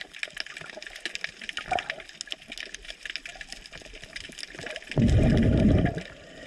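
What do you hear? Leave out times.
Underwater sound picked up by a submerged camera.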